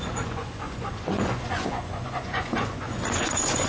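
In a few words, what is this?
dog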